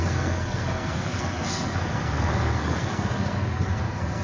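Engine running steadily with tyre and road noise, heard from inside the cab of a vehicle driving through city traffic.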